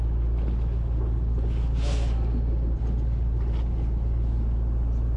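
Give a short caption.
Fishing boat's engine running with a steady low drone, with a few short clicks and knocks over it.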